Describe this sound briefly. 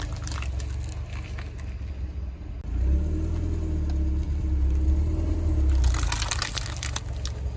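A car creeping over small objects, its engine and tyre rumble swelling in several short bursts, with crunching and crackling as plastic jelly cups, paper cups and sponges are crushed under the tyre.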